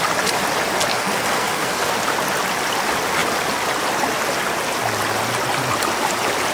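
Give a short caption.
Shallow floodwater running steadily over a stony road, with a few brief splashes and knocks.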